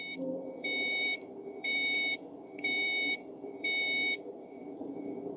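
A 2005–2006 Ford Mustang's dashboard warning chime beeping five times, about once a second, as the ignition is switched on, then stopping.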